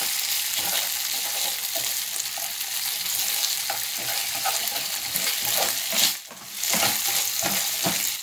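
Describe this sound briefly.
Sliced pork and garlic sizzling in a hot Tefal non-stick frying pan, stir-fried with wooden chopsticks that click and scrape against the pan. The sizzle is steady, broken by a few brief dips.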